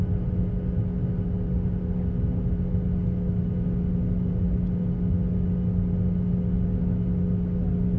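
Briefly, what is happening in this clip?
Boeing 737's turbofan engines at taxi thrust heard inside the passenger cabin.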